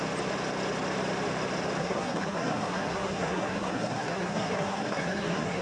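An engine running steadily at idle, an unbroken hum.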